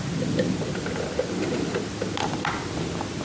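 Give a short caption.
Light handling at a soldering bench.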